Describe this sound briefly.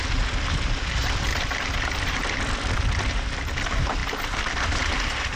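YT Decoy Core 3 mountain bike rattling down a rocky dirt trail: tyres crunching over loose stone and gravel, with frequent knocks and clatter from the bike, under a steady wind rumble on the camera microphone.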